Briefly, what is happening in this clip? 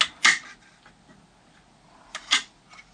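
Hard plastic clicks and clacks from a 3D-printed airsoft gun housing being handled, its parts knocking and snapping against each other. Several sharp, irregularly spaced clicks.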